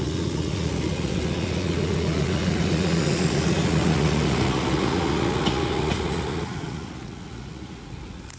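Lxd2 narrow-gauge diesel-hydraulic locomotive's engine running as the locomotive passes close by and pulls away. Loudest about four seconds in, then fading as it moves off down the line.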